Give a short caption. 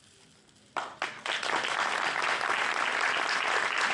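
Audience applause.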